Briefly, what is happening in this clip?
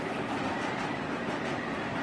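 Freight train of an FS D 345 diesel-electric locomotive hauling hopper wagons, passing over a level crossing.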